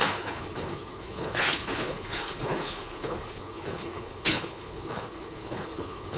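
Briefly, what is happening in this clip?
Irregular clicks and knocks of tools being handled, such as a drill bit being swapped, over a steady hum.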